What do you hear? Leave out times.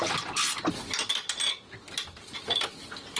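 Metal tools and hardware clicking and clanking as bolts are worked loose on a Lewmar autopilot drive: a rapid, irregular run of sharp clicks and knocks.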